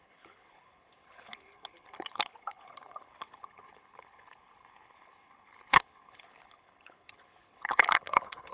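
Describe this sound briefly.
Sea water sloshing and gurgling around a camera held at and under the surface among kelp, muffled, with scattered sharp clicks and knocks.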